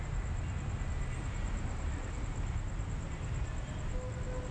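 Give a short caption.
Steady low rumble of a diesel railcar idling at a standstill, mixed with the hum of surrounding city traffic, with a thin steady high whine above it.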